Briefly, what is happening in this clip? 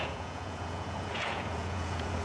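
Caterpillar 320L excavator's diesel engine running under load while it digs and dumps earth, its note rising and falling as the boom and bucket move. Several sharp knocks stand out over the engine.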